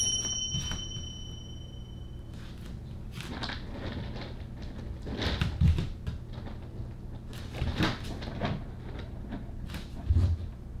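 A short bright chime rings at the start and fades away over a couple of seconds. Then a tortoiseshell cat digs in its litter box, with several short scratching strokes through the litter and a few soft low thumps.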